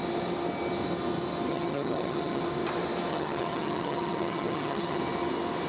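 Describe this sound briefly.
Schiess vertical borer (vertical turret lathe) running under power: a loud, steady mechanical hum and whine from its drives.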